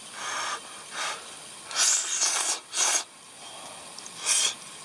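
A person slurping hot udon noodles from a foil nabeyaki udon tray: a run of five short airy slurps, the longest about two seconds in.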